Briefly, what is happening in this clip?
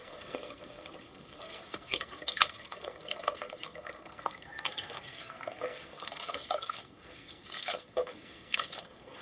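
Metal cooking pots and lids clinking and scraping, with water sloshing, as grain is washed and handled over a wood fire.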